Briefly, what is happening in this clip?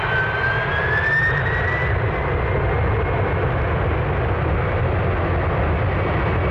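Boeing 767's twin turbofan engines at high thrust on departure, with a loud rumble throughout.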